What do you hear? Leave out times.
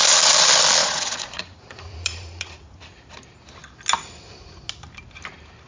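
Milwaukee cordless electric impact running cylinder-head bolts in, in two short bursts.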